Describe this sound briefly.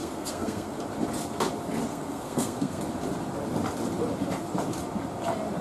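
Steady mechanical rumble inside an airport jet bridge.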